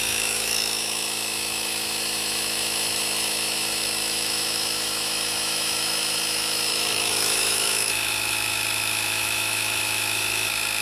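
Vaclife portable air compressor running steadily and loudly as it pumps air through its hose into an inflatable wobble cushion, with a slight change in tone about seven and a half seconds in.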